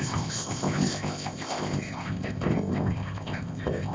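Spinning reel being cranked under load, reeling in line against a hooked sturgeon: a light mechanical whirring and clicking, over a steady low hum.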